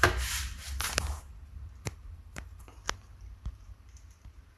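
Bubble-wrap packaging and a hard plastic brake caliper cover being handled: rustling for the first second and a half, then about five light separate clicks and taps as the cover is moved about and set down.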